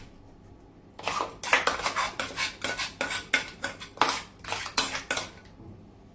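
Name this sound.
spoon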